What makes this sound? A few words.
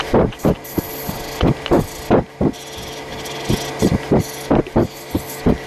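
airbrush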